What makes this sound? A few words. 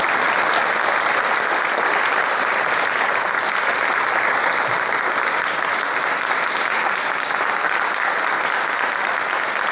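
applause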